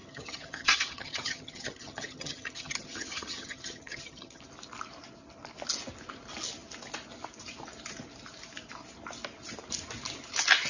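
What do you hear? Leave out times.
A Shiba Inu and a mixed-breed dog crunching and chewing popcorn eaten from a hand, close up: irregular crisp crackles with wet mouth smacks, over the light rustle of popcorn being moved on a table.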